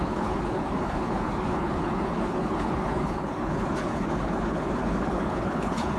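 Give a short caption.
Steady rushing cabin noise of a Boeing 777-200LR in flight, the engines and airflow heard from inside the cabin, with a few faint clicks.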